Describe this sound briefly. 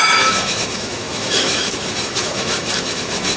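A bowl of flour and crayfish pieces handled on a kitchen counter.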